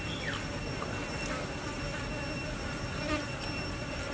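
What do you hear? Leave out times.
Steady high insect drone, with a few short chirps and several faint clicks scattered through.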